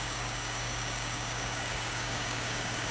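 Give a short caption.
A 3.4 m scale EC135 model helicopter in flight, heard from a camera mounted on top of it: the loud, steady drone of its engine and rotor with a high, steady whine.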